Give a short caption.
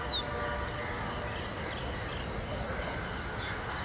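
Outdoor ambience.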